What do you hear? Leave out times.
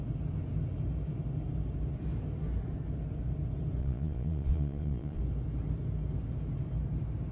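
Steady low rumble of a store's background noise.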